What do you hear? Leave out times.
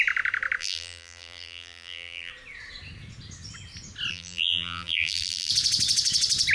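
A songbird singing.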